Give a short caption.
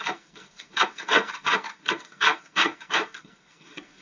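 Wooden stylus scratching the black coating off a scratch-art card in quick, short strokes, in several bursts broken by brief pauses.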